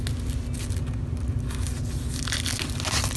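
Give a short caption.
Plastic shrink-wrap being torn and peeled off a tarot card box, crinkling.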